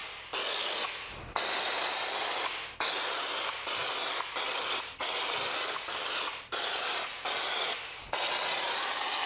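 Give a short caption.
Compressed-air underbody coating gun spraying rubber-based anti-gravel coating from a can, hissing in many short blasts as the trigger is squeezed and released.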